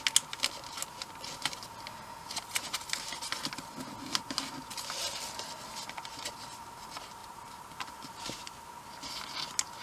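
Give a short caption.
Origami paper rustling and crinkling as it is folded and creased by hand, with light scrapes and taps of a plastic pen pressing the folds; the small rustles come in scattered bursts. A faint steady high tone runs underneath.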